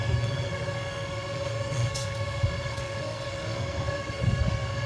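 A steady droning hum made of several steady tones over a low rumble, with a brief knock near the end.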